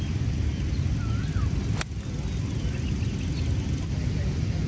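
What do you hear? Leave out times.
Iron shots on a driving range.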